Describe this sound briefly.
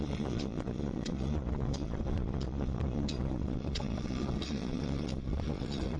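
LiuGong wheel loader's diesel engine running steadily under load while its bucket pushes a pile of dirt, with wind buffeting the microphone and scattered sharp crackles.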